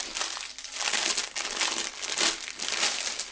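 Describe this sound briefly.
Small plastic bags of diamond-painting drills crinkling as they are handled and shuffled. It is an irregular run of crackles.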